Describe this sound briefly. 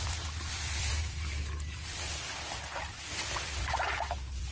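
Muddy water sloshing and splashing as someone wades and gropes by hand in a shallow drained ditch.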